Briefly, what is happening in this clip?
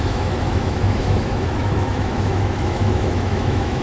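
Burning clusters of wooden matchsticks: a steady low rumble of flames with scattered faint crackles.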